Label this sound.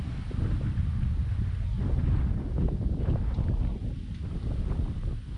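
wind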